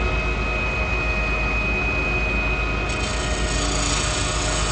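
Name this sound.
wood lathe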